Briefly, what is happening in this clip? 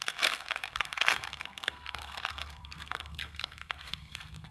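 Thin clear plastic lure bag crinkling as it is handled and pulled open by hand.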